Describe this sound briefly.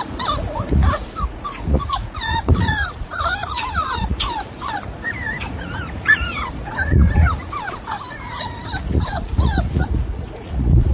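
Six-week-old XL pitbull puppies whining and yelping in many short, high squeaks, one after another. Several low thumps come in among them.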